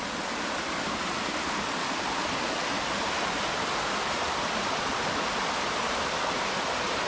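Steady rush of water from a small waterfall.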